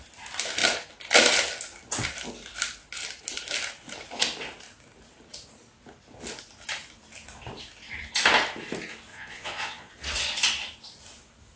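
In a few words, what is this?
paper rustling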